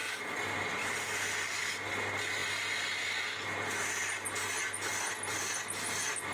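A motor-driven wood lathe hums steadily while a hand-held turning chisel scrapes against the spinning wooden charpai leg in a continuous hiss. From about three and a half seconds in, quick, repeated scratchy ticks join the cut.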